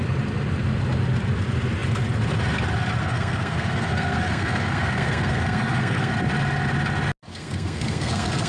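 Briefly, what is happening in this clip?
Engine of a moving vehicle heard from inside while riding, a steady low hum with road noise.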